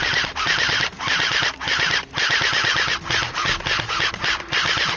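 Airsoft rifle firing full-auto: a string of short rapid bursts, each about half a second long, with brief pauses between them.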